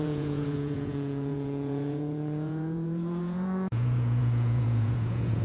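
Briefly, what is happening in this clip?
Sport motorcycle engines, one bike after another, running hard through a tight bend: the engine note rises and falls with the throttle and gear changes.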